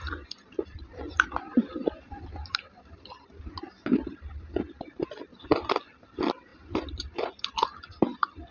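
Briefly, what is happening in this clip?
Close-up mouth sounds of a person eating a soft, creamy food: chewing with many short, irregular wet clicks and smacks.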